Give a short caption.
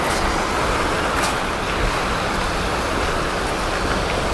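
Steady rush of Gulf surf and wind, with wind on the microphone.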